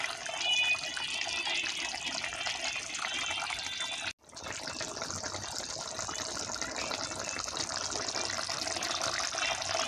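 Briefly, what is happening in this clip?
Buffalo curry simmering in a karahi.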